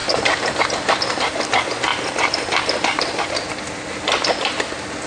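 Pepper mill twisted over a pan of frying onions: a run of quick, irregular crunching clicks that stops about four seconds in. The onions sizzle faintly underneath.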